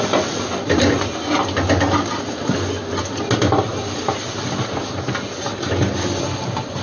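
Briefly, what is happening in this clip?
Small yüksük dumplings pushed by hand across a metal baking tray and dropped into a pot of broth: scattered light clicks, scraping and rattling.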